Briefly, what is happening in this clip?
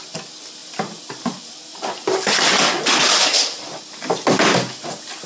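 A plastic water bottle knocking and clattering on a tabletop as it is tossed and flipped.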